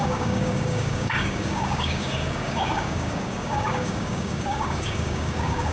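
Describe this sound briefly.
Domestic turkeys calling.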